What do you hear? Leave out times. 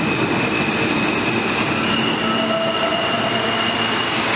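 New York City Subway train of R160A cars running into an underground station, with a steady loud rumble of wheels on rail.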